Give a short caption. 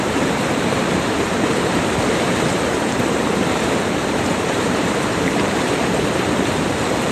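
Mountain river flowing: a steady, unbroken rush of water.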